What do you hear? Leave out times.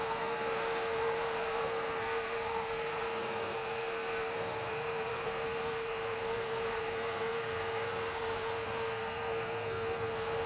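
Mil Mi-24 helicopter's twin turboshaft engines and rotor running on the ground before liftoff: a loud, steady rushing noise with a high, steady whine.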